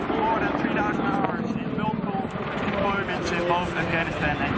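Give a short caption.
AH-64 Apache attack helicopter's rotor and twin turbine engines during a display flight, heard under voices.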